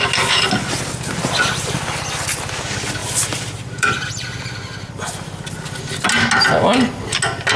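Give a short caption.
Metal tool clicks and knocks as a socket and breaker bar are worked on a rear brake caliper bolt to tighten it.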